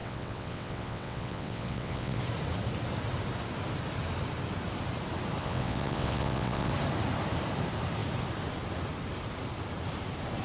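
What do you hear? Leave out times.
A steady rushing noise with no tone in it, swelling and easing slowly a few times.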